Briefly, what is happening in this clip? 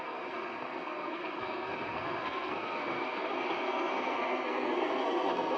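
Radio-controlled military 4x4 truck towing a trailer, its motor and gears whining steadily as it drives on asphalt.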